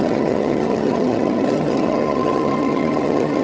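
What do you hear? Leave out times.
Tosaden streetcar running at speed, heard from inside the car.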